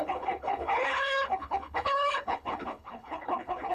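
A noisy flock of chickens clucking, with short loud squawking calls about one and two seconds in.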